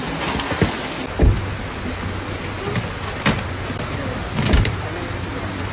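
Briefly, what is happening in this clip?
Camping gear being handled.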